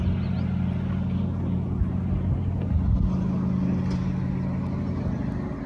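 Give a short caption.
Steady low engine hum from an idling motor.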